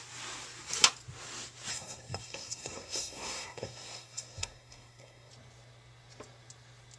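Handling noises as a black wire cable tray is moved and held up against the underside of a desk: rustling and light clacks, with a sharp click about a second in. After about five seconds it goes quieter, leaving a few faint ticks over a low steady hum.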